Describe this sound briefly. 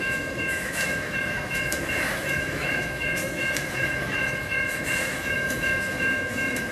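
Container freight train wagons rolling steadily past a level crossing, with scattered wheel clicks over a continuous rumble. The crossing's warning bell rings as a steady high tone over it.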